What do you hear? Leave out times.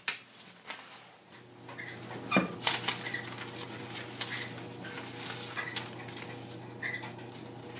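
Scissors cutting through paper templates: repeated snips and paper rustling.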